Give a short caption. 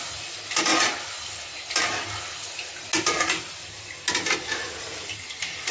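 Peeled field beans frying in hot oil in an iron kadai, sizzling steadily.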